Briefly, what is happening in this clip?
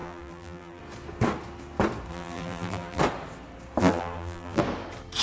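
Cordless drill-driver driving screws with metal washers through tile backer board into the studs.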